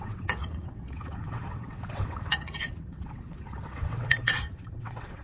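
Metal spoon clinking against china plates and bowls during a meal, about five sharp clinks, over a steady low hum.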